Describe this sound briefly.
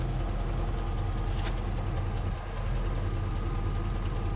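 International Scout V8 idling hot, a steady even running sound with its oil pressure sagging as it warms.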